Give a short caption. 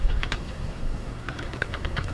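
Typing: quick, light key clicks in about six short bursts, over a faint steady hum.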